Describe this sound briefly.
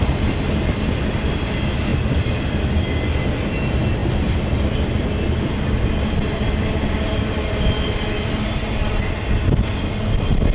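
Freight cars rolling past close by: an intermodal train's trailer-carrying cars rumbling and clattering over the rails, with faint, intermittent high wheel squeal. A loaded coal train is crossing on the bridge overhead at the same time.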